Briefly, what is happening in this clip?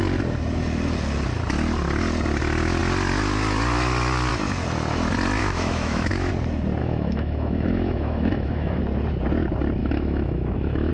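Yamaha YFZ450R sport ATV's single-cylinder four-stroke engine running hard under racing load, its revs rising and falling with the throttle throughout.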